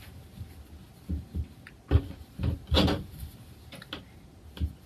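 Hands handling thick merino wool roving on a tabletop: soft rubbing and brushing, several short strokes, the loudest about three seconds in.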